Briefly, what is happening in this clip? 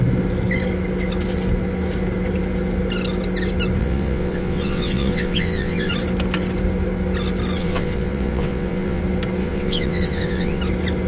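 Steady low electrical hum, with scattered faint squeaks and scratches from painting tools working on the mural paper, most of them in two stretches early and late.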